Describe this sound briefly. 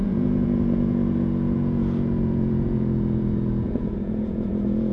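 Aprilia Tuono V4 motorcycle's V4 engine under way, pulling up through the revs in two long rises with a sharp drop in pitch at each gear change, and shorter rev changes between stretches of steady running.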